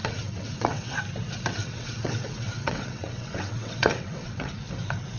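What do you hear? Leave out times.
Wooden spatula stirring and scraping a thick tomato and spice paste around a nonstick pot, with irregular scrapes and taps against the pan over a soft sizzle and a steady low hum. The spice powders are being sautéed on a low flame until their raw smell cooks off.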